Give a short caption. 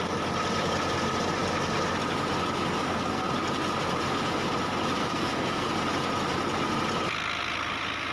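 Tractor-driven wheat thresher running steadily, its drum and sieves churning grain and straw.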